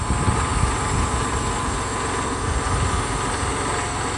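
Kubota tractor's diesel engine running steadily under load with a low rumble as its front-loader bucket pushes against a Jeep's bumper.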